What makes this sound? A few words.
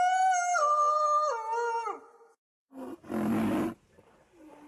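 animals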